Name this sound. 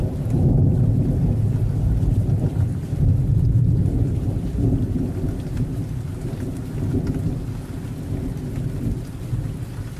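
thunder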